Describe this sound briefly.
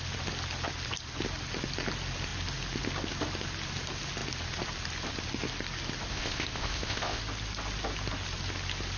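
Steady rain falling on a wet, leaf-strewn asphalt road.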